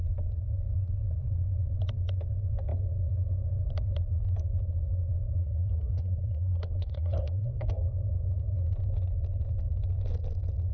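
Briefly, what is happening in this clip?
Steady low rumble of wind and tyre-on-tarmac noise picked up by a camera on a moving bicycle, with scattered light ticks and rattles as the bike runs over small bumps in the road.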